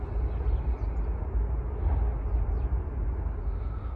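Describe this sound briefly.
Crows cawing, with other birds calling now and then, over a steady low rumble.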